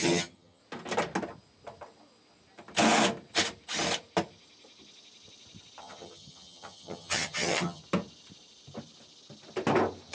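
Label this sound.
power drill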